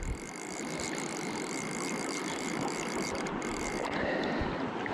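Fly reel's click-and-pawl drag ratcheting steadily as a hooked trout pulls line off, with a single sharper click about four seconds in.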